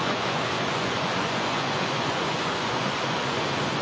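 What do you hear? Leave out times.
Steady rush of floodwater from the Kushiyara river surging through a breach in its embankment, a strong fast current churning without a break.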